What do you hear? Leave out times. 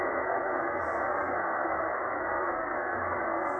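Tecsun H-501X portable shortwave receiver tuned to 7268 kHz lower sideband on the 40-metre band, putting out steady band noise: an even hiss cut off sharply above about 2 kHz by the sideband filter.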